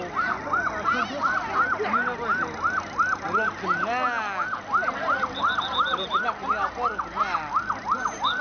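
Fire truck siren wailing in a fast yelp, its pitch rising and falling about three times a second without a break.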